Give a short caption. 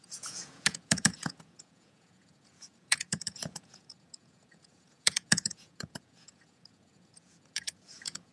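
Short, faint bursts of typing on a computer keyboard.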